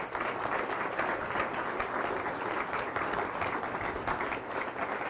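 Audience applauding: many people clapping at once, steady and dense.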